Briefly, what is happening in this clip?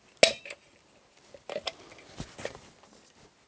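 A few sharp clicks and knocks of small hand tools being handled and set down on the workbench.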